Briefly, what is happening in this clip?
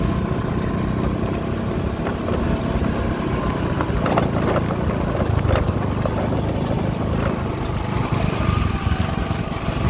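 Motorbike engine running steadily beneath the rider while it travels, with wind rushing over the microphone.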